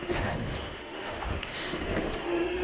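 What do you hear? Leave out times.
Electric mountain bike's motor whining steadily under pedal assist, while the bike rattles and knocks over a bumpy dirt trail.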